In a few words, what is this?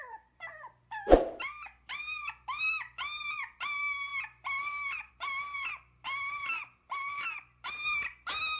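dog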